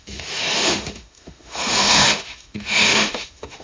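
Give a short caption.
Handling noise from a subwoofer cabinet being gripped and shifted by hand: five short rubbing, scraping bursts.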